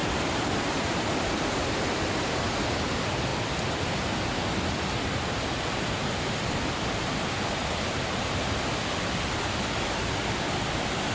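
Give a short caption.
River running high and fast over rocky rapids: a steady, loud rush of water.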